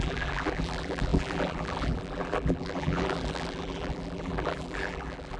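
Wind rumbling on the microphone over water splashing and rushing along a stand-up paddleboard as it is paddled through the ocean, with scattered short splashes of the paddle blade entering the water.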